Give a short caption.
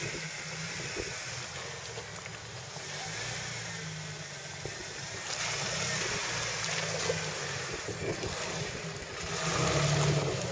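Jeep Wrangler TJ engine revving in repeated surges under load as it crawls through a muddy water hole, with the tyres churning mud and water.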